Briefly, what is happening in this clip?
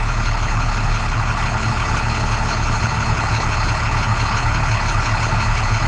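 International DT466 diesel engine running steadily while driving the hydraulic hoist that raises the 16-foot grain body.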